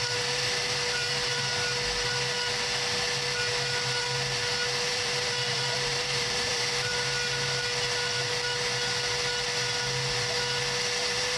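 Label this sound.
CNC router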